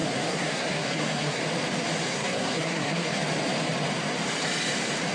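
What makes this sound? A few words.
wind noise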